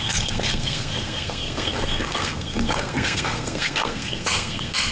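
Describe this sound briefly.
Knife cutting around the shell of a cooked soft-shell turtle, with scattered sharp clicks and cracks.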